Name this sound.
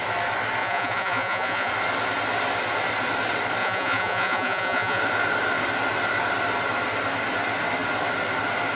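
lathe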